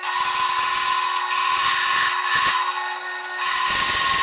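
JIB BAS 312 bandsaw switched on and running, its blade ripping a thin strip off a wooden board with a steady hiss over the motor's hum. The cutting noise eases briefly just before three and a half seconds in, then picks up again.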